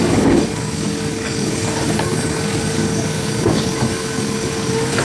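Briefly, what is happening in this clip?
A small motor running steadily with a constant hum, with a few sharp knocks and clicks.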